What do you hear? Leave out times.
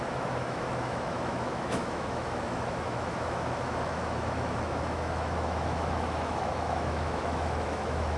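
Fire burning in a RIDGID job box.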